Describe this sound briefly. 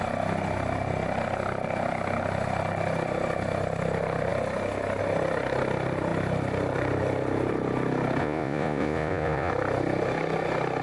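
MD 902 Explorer air ambulance helicopter taking off.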